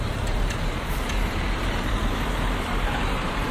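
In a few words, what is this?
traffic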